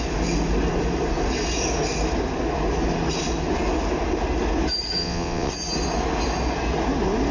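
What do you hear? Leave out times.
Norfolk Southern freight train of autorack cars rolling by, a loud, steady rumble of wheels on rail.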